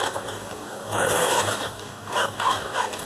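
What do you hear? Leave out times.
Small 1/12-scale two-wheel-drive RC truck driving off over a gravelly dirt path in short spurts of throttle, its motor and tyres on the grit heard in several irregular noisy spells.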